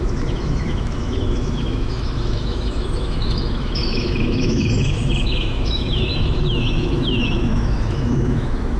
inside the pool, mariborski otok - with umbrella, rain stops
grey clouds feel heavy ... slowly passing above the old trees; lowered veils had stuck inside the naked crowns
Mariborski otok - površinsko geomorfološki in botanični naravni spomenik, Kamnica, Slovenia